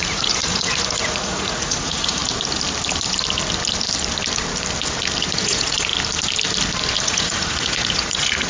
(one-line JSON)
{"title": "Hénouville, France - High tide", "date": "2016-09-18 11:40:00", "description": "The high tide on the Seine river is called Mascaret. It arrives on the river like a big wave. On the mascaret, every beach reacts differently. Here the beach blows with strange soft sounds.", "latitude": "49.47", "longitude": "0.93", "timezone": "Europe/Paris"}